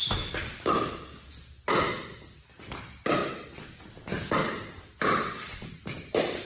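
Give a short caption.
Pickleball rally.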